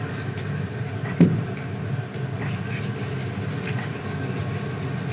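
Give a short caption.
A steady low mechanical drone.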